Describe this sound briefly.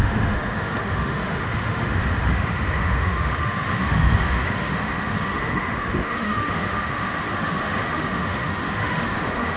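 Truck engine running at low revs during slow parking manoeuvres, a steady hum with a couple of low swells.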